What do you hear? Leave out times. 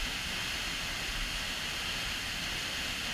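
Waterfall dropping into a rock pool, a steady, hissing rush of falling water.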